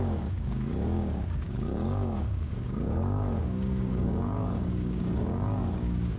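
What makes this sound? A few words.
UTV engine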